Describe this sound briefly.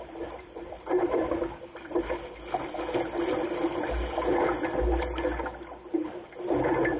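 Water splashing and gurgling against the hull and rudder of a Goat Island Skiff under sail, an uneven wash of small splashes, with low rumbles of wind on the microphone.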